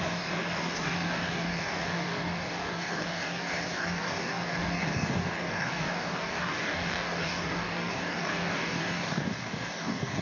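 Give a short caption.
Class 56 diesel locomotive 56107, with its 16-cylinder Ruston-Paxman engine, running with a steady low hum as it slowly hauls a train of steel wagons past.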